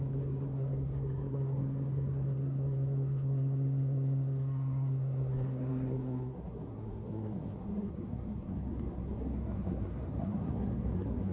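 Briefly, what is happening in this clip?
Helicopter's engine and rotor running in flight, heard from inside the cabin.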